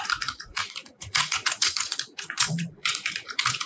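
Typing on a computer keyboard: an irregular run of quick keystrokes with a couple of brief pauses.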